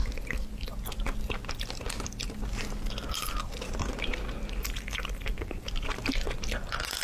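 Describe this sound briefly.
Close-miked cracking and peeling of cooked crustacean shells by hand, mixed with biting and chewing of the meat: a dense run of sharp crackles and crunches.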